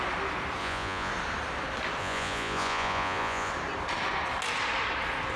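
Ice hockey play: about five sharp clacks of sticks hitting the puck and the puck hitting the boards, the loudest about four and a half seconds in, over a steady hiss.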